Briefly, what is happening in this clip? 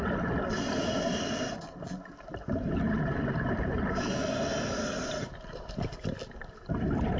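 A scuba diver breathing through an Atomic regulator: a short hiss on each inhalation.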